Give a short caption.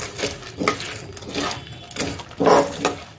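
Steel spatula scraping and knocking against a steel pan as fried gram-flour boondi is stirred through sugar syrup, with a few louder knocks along the way.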